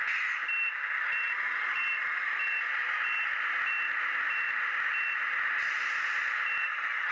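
Radio-controlled model truck on the move: a steady high electric whine from its motor and gears, over which a sound module sounds a run of short high reversing beeps, a little under two a second, that stop about four and a half seconds in, with one more beep near the end.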